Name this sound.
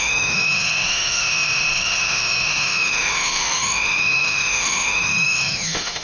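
rotary tool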